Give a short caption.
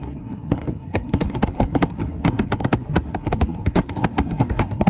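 Aerial fireworks display.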